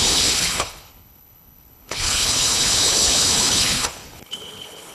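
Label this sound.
drill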